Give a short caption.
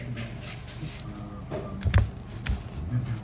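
Soft knocks and rustling as toy baby dolls are handled and set down on carpeted stair steps.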